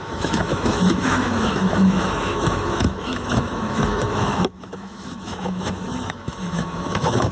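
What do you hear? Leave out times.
Pleated cabin air filter being pushed and worked into its plastic housing in a Renault Clio: uneven scraping, rustling and knocking of the filter frame against the plastic, with a few sudden drops in level.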